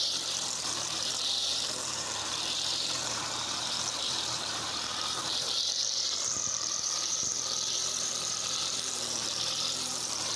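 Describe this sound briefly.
Brush cutter engine running steadily at cutting speed, its spinning head hissing loudly through short dry grass.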